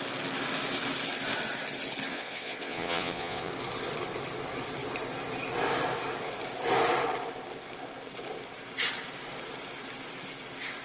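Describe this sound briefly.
Stick-welding arc from a 3/32-inch 7018 electrode burning along a steel plate in the horizontal position: a steady crackle and sizzle with a few louder pops. The arc is held tight on the final cap pass to keep the top edge from undercutting.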